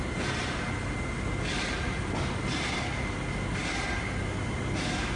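Steady low hum of workshop machinery, with a thin steady whine and a regular swishing surge about once a second.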